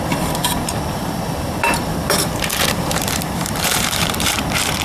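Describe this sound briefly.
Plastic instant-noodle packet being handled and torn open.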